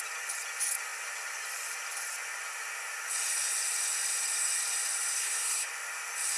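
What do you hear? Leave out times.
Bench combination belt and disc sander running with a steady motor whine, while a steel hammer drift is pressed against the abrasive in short passes.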